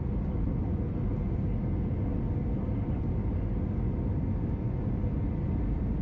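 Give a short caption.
Cabin noise of an Airbus A320-214 with CFM56 engines on final approach: a steady rumble with faint engine tones.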